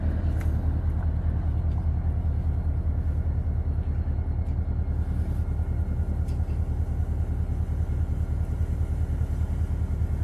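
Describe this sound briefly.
SD40-2 diesel locomotive engine idling: a steady, even low drone.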